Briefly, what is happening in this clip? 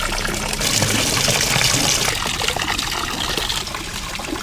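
Water trickling and splashing from a small rock waterfall into a garden fish pond.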